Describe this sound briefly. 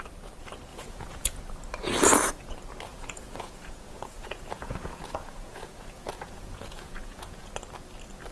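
Close-miked chewing and biting of spicy boneless chicken feet: many small wet clicks and some crunches.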